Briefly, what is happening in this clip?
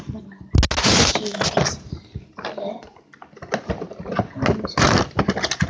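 Cardboard toy box and its contents being handled close to the microphone: irregular bursts of rustling and clattering with sharp knocks.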